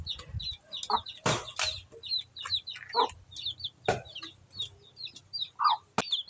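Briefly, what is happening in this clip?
Firewood being split by hand with a blade.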